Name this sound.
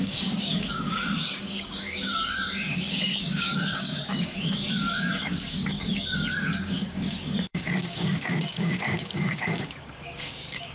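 grinding stone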